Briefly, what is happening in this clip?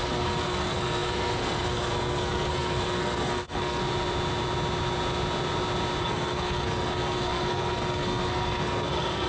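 A steady mechanical drone with a few held tones, broken by three brief sudden dropouts.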